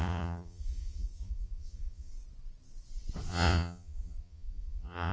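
A man breathing slowly and close to the microphone: three soft breaths or sighs, the first just after the start, one around three and a half seconds in, and one near the end.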